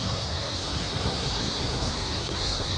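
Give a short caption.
Steady rushing outdoor ambience of a river.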